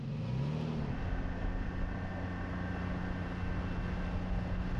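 An engine revs up briefly in the first second, then runs steadily at a constant pitch.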